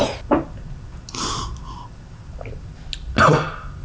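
A man coughs once, loudly and abruptly, near the end.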